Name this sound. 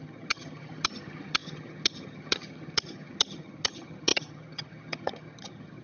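digging tool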